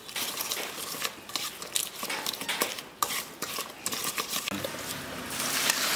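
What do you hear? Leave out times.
Metal spoons clinking and scraping against a stainless steel mixing bowl as chopped lemongrass, garlic, shallots and chilli are tossed together, in many quick irregular clicks.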